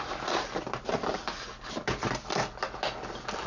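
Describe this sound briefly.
Plastic blister toy packaging being handled, crinkling and clicking in irregular snaps.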